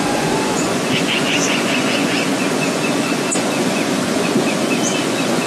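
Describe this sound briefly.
Steady rush of the Brooks Falls waterfall, with short high-pitched bird chirps scattered irregularly over it and a thin rapid trill in the background.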